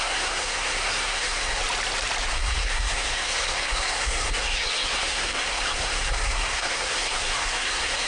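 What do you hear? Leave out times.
Steady rush of a river's flowing water.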